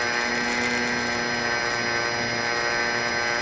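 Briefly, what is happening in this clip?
Electric RC plane's motor and propeller running at a steady throttle, a constant whine heard close up from a camera mounted on the plane, over a steady rush of air.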